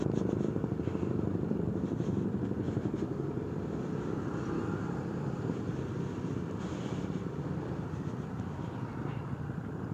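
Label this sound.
motorcycle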